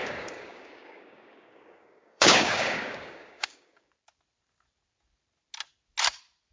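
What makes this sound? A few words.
rifle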